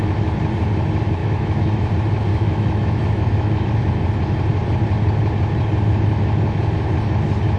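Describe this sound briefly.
Cummins ISL9 inline-six diesel engine of a NABI 40-foot transit bus running at a steady speed, heard inside the rear of the bus.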